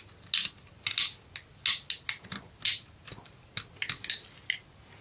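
Irregular short, sharp scratching clicks, about a dozen, as the enamel is scraped off a generator stator's winding wire; they stop a little before the end.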